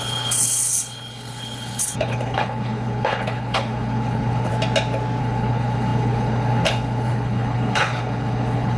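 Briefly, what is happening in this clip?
Narrow belt file sander grinding welds on a steel motorcycle gas tank in short runs, with scattered sharp taps.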